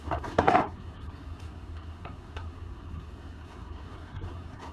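A nail being pulled out of a wooden hive frame: a short scrape and clatter of tool and wood about half a second in, then a few light ticks.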